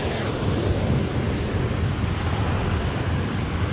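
Steady rush of water pouring over a low weir, a constant even roar with a heavy low rumble.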